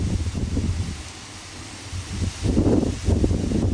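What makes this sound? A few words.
wind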